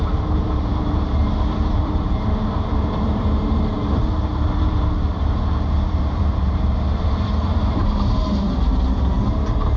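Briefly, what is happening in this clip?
Excavator engine and hydraulics running steadily while the machine works.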